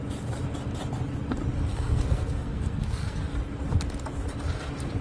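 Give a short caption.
A steady low engine hum, with scattered light clicks and scrapes over it.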